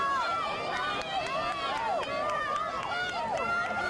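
Spectators yelling and cheering, many high-pitched voices calling over one another without a break.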